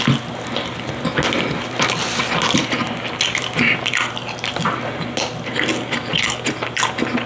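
Close-up chewing of a crispy fried chicken sandwich, with irregular crunchy clicks and crackles of the breading.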